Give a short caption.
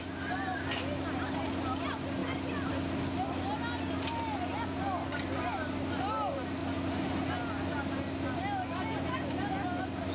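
A steady low hum of fairground ride machinery.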